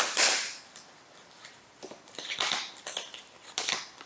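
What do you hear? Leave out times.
A deck of tarot cards being shuffled and handled by hand: clusters of sharp snaps and flicks.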